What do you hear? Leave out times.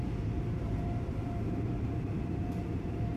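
A new Seoul Line 5 subway train with PMSM traction motors, heard from inside the passenger car while it runs.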